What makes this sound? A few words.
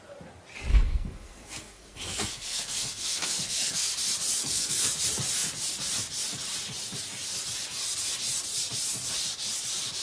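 chalkboard eraser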